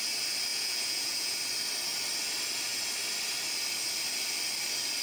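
Handheld gas torch burning with a steady hiss of its flame.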